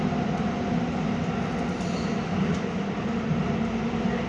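Copenhagen M3 City Circle Line driverless metro train running in its tunnel, heard from inside the carriage: a steady rumble of wheels and running gear with a constant low hum.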